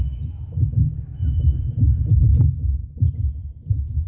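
Sports-hall game noise during a netball match: a dense, irregular low thudding and rumble, with a couple of faint, brief high squeaks in the first half.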